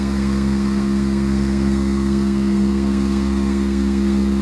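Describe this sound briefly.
Mirka random orbital sander running steadily against a car's steel door and quarter panel, with a constant motor hum under the hiss of the abrasive disc, sanding body filler off down to bare steel.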